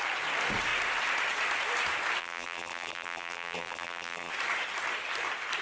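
Audience applauding, the clapping slowly thinning out into separate claps toward the end. A low thud about half a second in.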